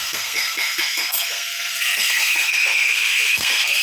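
Small metallic clinks and taps of cylinder-head nuts, washers and a socket being handled on the head studs of a Bajaj Platina 100cc engine, with a sharper click near the end. A steady hiss comes in about halfway through.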